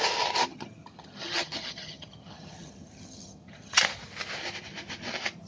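A plastic measuring cup scooping and scraping through sand in a plastic tub: a gritty scraping hiss, loudest in the first second, with smaller scrapes after it and a sharp click about four seconds in.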